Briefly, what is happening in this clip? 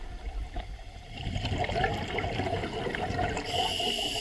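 Scuba diver breathing through a regulator, heard underwater.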